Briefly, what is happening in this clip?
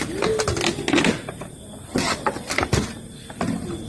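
Voices talking quietly, broken by several short clinks and knocks of a steel spoon stirring milk soda in a steel bucket.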